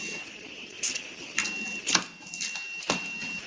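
Foil trading-card packs crinkling and being torn open by hand, with a few sharp taps of packs and cards against the table.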